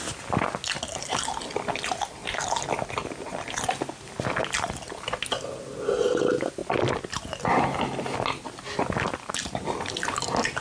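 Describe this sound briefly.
Close-miked eating: biting into and chewing a soft white log-shaped snack.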